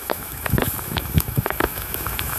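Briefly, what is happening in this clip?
Footsteps through dry grass and brush.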